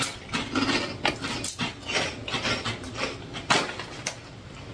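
Several people crunching and chewing puffed snacks, a run of short crackly crunches, with a foil snack bag crinkling as it is handled near the end.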